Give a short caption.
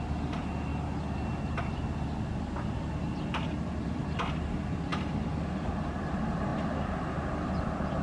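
Jet engines of a taxiing Bombardier CRJ1000 regional jet.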